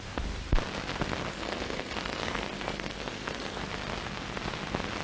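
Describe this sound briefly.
Old optical film soundtrack noise: a low hum.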